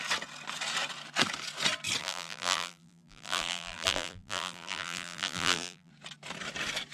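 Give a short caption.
Aluminium foil crinkling and rustling as foil packets are unwrapped and pulled apart with metal tongs in a cast-iron skillet. It comes in stretches.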